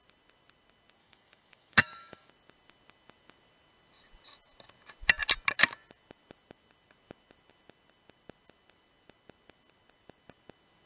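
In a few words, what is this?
air rifle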